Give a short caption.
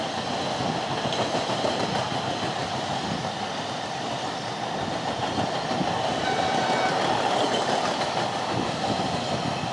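Coaches of an Indian Railways express train passing at speed: the steady rumble and rattle of wheels on rail.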